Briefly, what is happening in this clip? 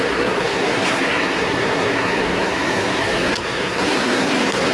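Water rushing over a river spillway.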